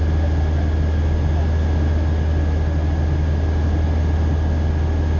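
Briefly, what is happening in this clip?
Light single-engine propeller aircraft's engine and propeller running steadily in flight, heard from inside the cockpit as a loud, even low drone with a thin steady high tone above it.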